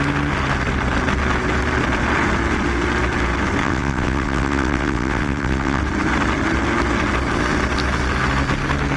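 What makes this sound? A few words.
kart engine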